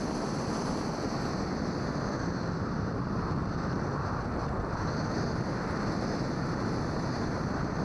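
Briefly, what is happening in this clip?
Steady wind rush over the onboard camera of a Bixler 2 RC glider in flight.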